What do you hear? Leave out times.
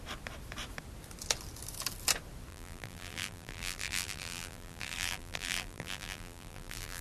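Close-miked paper crafting: sticker paper and cut-outs handled and rubbed down onto a journal page, in short bursts of dry paper rustling and rubbing. A few sharp clicks stand out along the way.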